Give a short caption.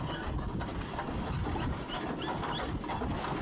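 1886 Scheidler steam traction engine running as it drives along, its steam engine and gearing making a steady mechanical clatter together with the rumble of its steel wheels on the road.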